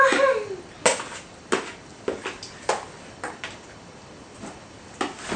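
A short voice near the start, then a string of sharp, irregular clicks about every half second to second over quiet room tone.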